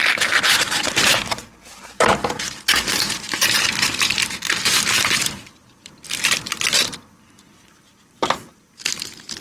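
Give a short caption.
Small cardboard box being torn open and unpacked by hand, in several bursts of tearing and rustling.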